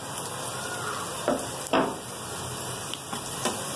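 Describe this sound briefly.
A metal slotted spoon clinking and scraping against a stainless steel frying pan several times.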